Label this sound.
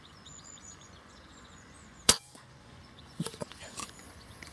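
air rifle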